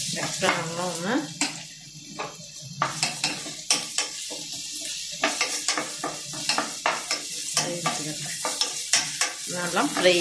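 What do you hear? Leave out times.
Sliced onions, green chillies, ginger and garlic sizzling in hot oil in a nonstick pan, while a wooden spatula stirs them with many short scraping strokes against the pan: the aromatics being sautéed for a roast masala.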